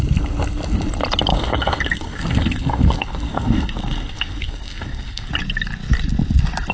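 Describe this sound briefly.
Underwater sound picked up by a diving camera: faint crackling with a few sharp clicks.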